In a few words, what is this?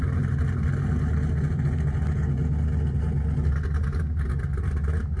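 car engine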